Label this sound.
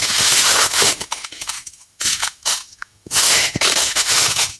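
footsteps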